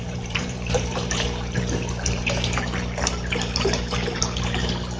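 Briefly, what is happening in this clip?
Floating solar water fountain running in a fish tank: water spraying up and falling back onto the surface in a continuous trickling, dripping patter, over a steady low hum.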